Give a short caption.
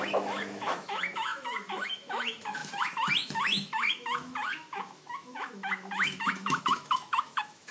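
Guinea pigs wheeking.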